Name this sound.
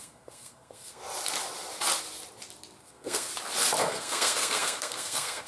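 wood rubbing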